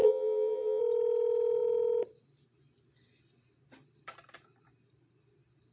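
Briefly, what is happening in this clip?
Telephone ringback tone of an outgoing call that has not yet been answered.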